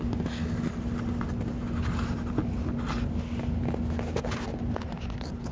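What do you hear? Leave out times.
Light handling noises, scattered soft clicks and rustles, as a disposable paper plate is carried and set down. A steady low hum underneath.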